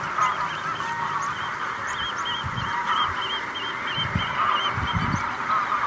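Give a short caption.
A large flock of red knots calling, a dense, continuous chatter of many overlapping short calls.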